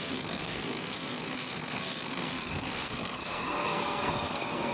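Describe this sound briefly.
Jet aircraft engines running on a carrier flight deck: a steady roar with high, steady whining tones. It jumps abruptly at two edits.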